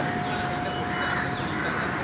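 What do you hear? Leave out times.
Crows cawing in repeated short calls, with small birds chirping high over them.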